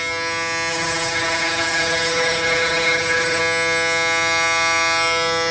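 Electric hair clippers switched on right at the start, then running with a steady buzz while trimming short hair at the back and side of a boy's head for a fade.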